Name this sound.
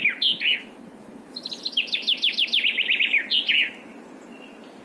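bird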